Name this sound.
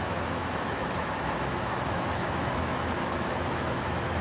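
diesel train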